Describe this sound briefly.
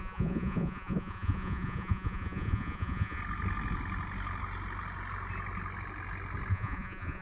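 Ursus C-360 tractor's four-cylinder diesel engine running steadily under load while it pulls a cultivator across a ploughed field. Gusts of wind rumble heavily on the microphone, coming and going.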